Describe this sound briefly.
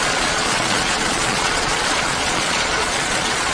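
Steady rain falling, a dense even hiss with no single drops or thunder standing out.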